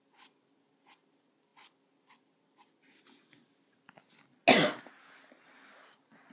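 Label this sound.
pen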